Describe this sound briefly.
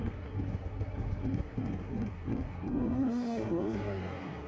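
Enduro dirt bike engine revving in a series of short throttle blips.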